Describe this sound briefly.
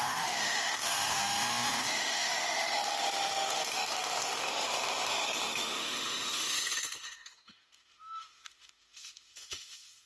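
Stihl 070 two-stroke chainsaw ripping lengthwise through a jackfruit log.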